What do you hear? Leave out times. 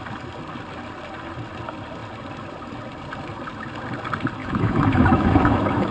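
Scuba divers breathing from regulators underwater.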